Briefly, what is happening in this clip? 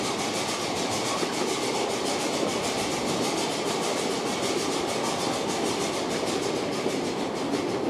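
Miniature live-steam ride-on train running along the track, heard from aboard one of its cars: a steady rolling noise of wheels on rail.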